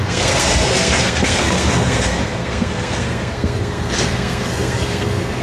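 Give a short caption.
Steady low outdoor rumble.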